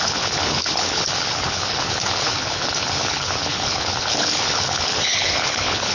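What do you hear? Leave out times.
Onion pakora batter deep-frying in hot mustard oil in a kadai: a steady sizzle with crackling, and a few louder pops and spits as fresh portions of batter go into the oil.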